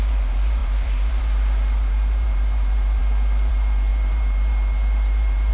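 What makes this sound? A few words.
grinding machine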